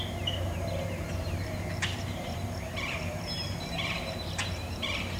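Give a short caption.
Several birds chirping and trilling over a steady outdoor background hum, with a few sharp clicks.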